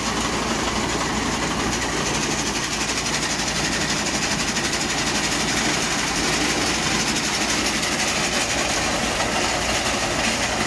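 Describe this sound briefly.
BOMAG single-drum roller compactor's diesel engine running steadily.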